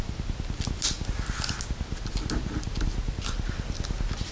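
Packaging tape being laid on a manila card folder and pressed down by hand: light rustles and small ticks of tape and paper, with one sharp click about a second in.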